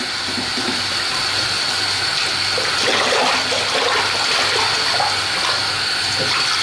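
Steady stream of tap water running into a red plastic bowl and splashing inside it as the bowl is rinsed and rubbed with a sponge.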